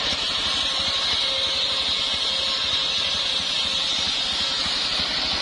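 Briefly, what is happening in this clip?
Single-cylinder horizontal diesel engine running steadily, belt-driving a homemade circular table saw.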